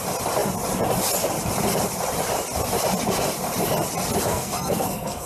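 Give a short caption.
Francilien (Z50000) electric multiple unit passing close at speed: a steady rush of wheels on the rails with clicking over the rail joints.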